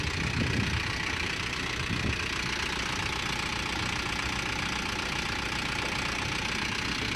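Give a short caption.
A vehicle engine idling steadily.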